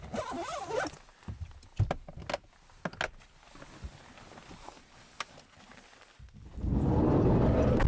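Gear being packed into a backpack, with rustling and a few sharp clicks, then a camper van's sliding side door rolls along its track and slams shut about eight seconds in.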